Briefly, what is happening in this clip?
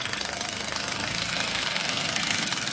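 Cordless impact driver hammering a fastener down into a timber rail capping.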